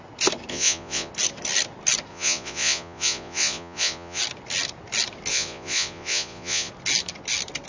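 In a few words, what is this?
ratchet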